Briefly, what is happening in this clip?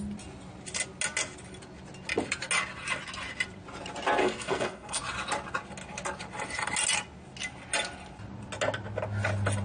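Steel hitch mounting bolts and hardware clinking and rattling against the unibody frame as they are worked into place by hand: scattered, irregular metallic clicks.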